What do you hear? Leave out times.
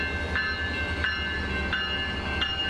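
Amtrak Pacific Surfliner train led by a Siemens Charger diesel-electric locomotive arriving at a station. The engine drones low.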